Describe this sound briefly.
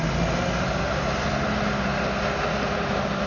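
Heavy diesel engine of a Caterpillar bulldozer running under load as it pushes a pile of sand.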